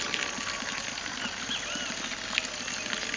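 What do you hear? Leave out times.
Steady rush of running water with faint, high chirps of small birds.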